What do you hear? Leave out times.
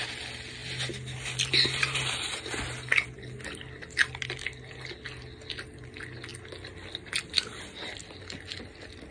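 Close-up mouth sounds of a person biting and chewing an egg, cheese and chorizo bagel sandwich: chewing with scattered sharp clicks and crunches.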